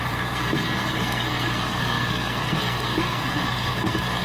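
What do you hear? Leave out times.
A steady low machine hum.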